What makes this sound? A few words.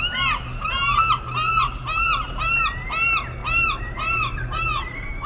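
goose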